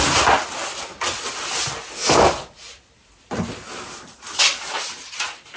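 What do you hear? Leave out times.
Cardboard boxes handled: a cardboard shoebox lifted out of a large cardboard shipping box and set down on a stack of shoeboxes.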